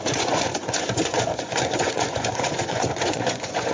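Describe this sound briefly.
Samsung Ecobubble front-loading washing machine's drum tumbling wet towels in soapy water with the door open, the load sloshing and slapping in quick irregular splashes.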